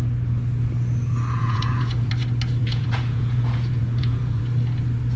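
A steady low hum underlies everything, with small clicks and a brief scrape as an oil drain pan is set under a car and the oil drain plug is unscrewed by hand.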